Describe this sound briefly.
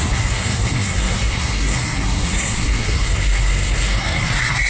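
Wild birds giving short, high chirps here and there.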